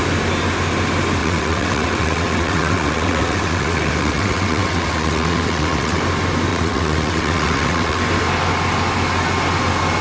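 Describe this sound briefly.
Fire apparatus diesel engines running steadily: a constant low drone with a faint, high, unchanging whine above it.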